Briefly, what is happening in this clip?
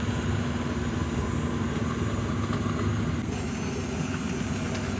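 Steady hum of an N scale Bachmann 2-8-0 model steam locomotive running, its small electric motor and wheels on the track, with a few faint ticks from the wheels and ore cars.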